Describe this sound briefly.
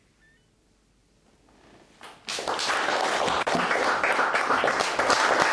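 Theatre audience applauding: after a short silence.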